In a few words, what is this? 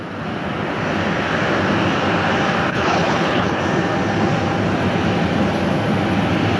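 jet engine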